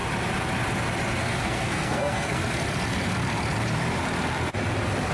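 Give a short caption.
A vehicle engine running steadily at low speed, a constant low rumble throughout.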